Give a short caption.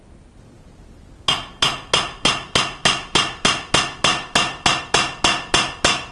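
Hammer blows on metal at the underside of a Suzuki Wagon R during preparation to drop the engine.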